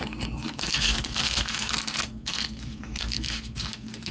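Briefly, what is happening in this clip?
Trading card packaging being torn open and crinkled by hand in a series of short crackling bursts.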